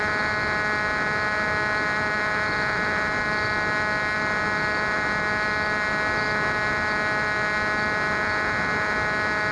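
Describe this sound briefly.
Electric motor and pusher propeller of a Bixler foam RC plane whining at a steady pitch, heard from the plane's own onboard camera, over a rushing hiss.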